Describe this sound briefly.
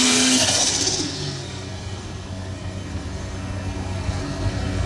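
Pulling tractor's diesel engine running flat out under load, its pitch wavering up and down.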